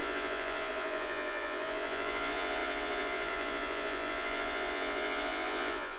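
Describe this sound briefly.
Singer 401A Slant-O-Matic sewing machine, freshly cleaned, oiled and greased, sewing a straight stitch at a steady speed: motor hum with a fast, even clatter from the needle mechanism.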